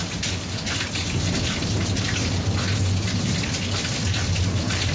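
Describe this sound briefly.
Steady rain falling, with many separate drops heard striking a surface.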